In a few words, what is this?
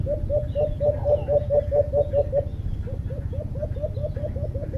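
dove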